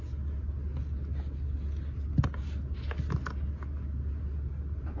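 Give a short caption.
A few light clicks and knocks as a small plastic toy figure is dipped into a clear plastic cup of water.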